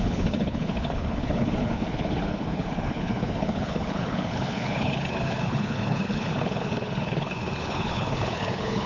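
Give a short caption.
M1 Abrams tanks driving, their gas turbine engines whining over a steady low rumble.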